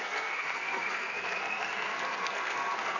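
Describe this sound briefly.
Large audience applauding steadily, with a few high shouts and whistles standing out above the clapping now and then.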